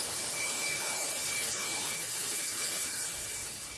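Dyson cordless stick vacuum running over carpet: a steady whooshing hiss with a thin, steady high whine, easing off slightly near the end.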